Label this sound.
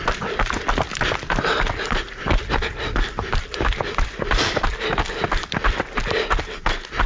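footsteps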